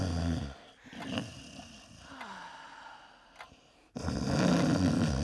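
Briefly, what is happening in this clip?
A man snoring heavily in long, loud breaths.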